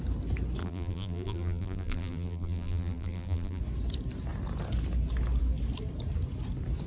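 Handling noise from a phone carried while walking: a low rumble that swells and fades, with scattered light clicks and rustles.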